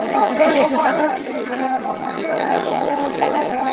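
Many people talking at once, the chatter of a large group standing together, with a sharp click a little under a second in.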